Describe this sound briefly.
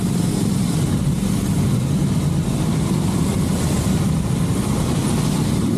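Honda NC750X's parallel-twin engine running at low road speed, heard on board, a steady note that rises and dips a little in pitch, with other motorcycles riding close by in the group.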